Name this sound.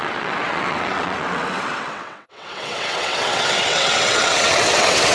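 jet airliner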